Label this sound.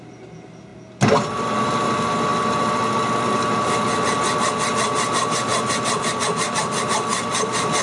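lathe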